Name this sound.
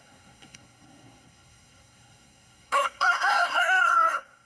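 rooster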